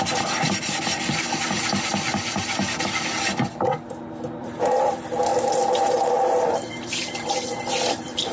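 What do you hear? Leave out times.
Kitchen faucet running into a stainless steel sink while a clay pot is rinsed under it.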